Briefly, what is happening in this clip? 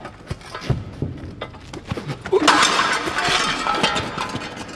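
Scattered light knocks and scuffles.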